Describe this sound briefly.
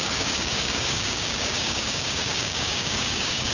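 Aluminium pressure cooker's whistle.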